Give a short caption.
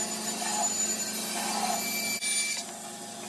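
Bandsaw running and cutting plywood.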